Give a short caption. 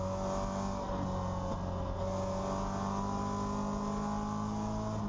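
Porsche 944 race car's four-cylinder engine heard from inside the cockpit, running hard under load with its pitch climbing slowly.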